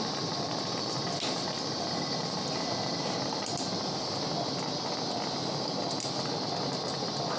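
Steel surgical instruments clicking as they are handled: a sharp click about one and a half seconds in, a quick double click just before four seconds, and another click a little after six seconds, over a steady background hiss.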